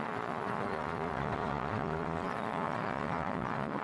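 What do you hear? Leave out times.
Boeing 737's twin jet engines at takeoff power as the airliner lifts off and climbs out, a steady, even noise with a held hum running through it.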